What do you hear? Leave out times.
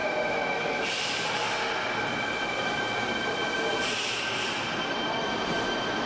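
Kintetsu electric commuter train pulling into an underground station platform. Its motor whine falls in pitch as it slows.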